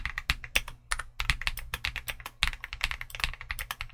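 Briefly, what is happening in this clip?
Continuous typing on a Zoom65 V2 65% mechanical keyboard fitted with KFA N2O linear switches and MT3 Cyber keycaps: a dense, steady stream of keystroke clacks, broken by a few brief pauses.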